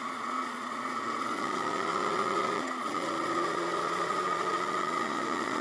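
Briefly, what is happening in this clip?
Zontes G1X 125 single-cylinder engine running on the move. Its pitch falls away.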